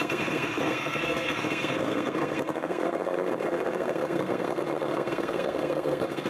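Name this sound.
car engine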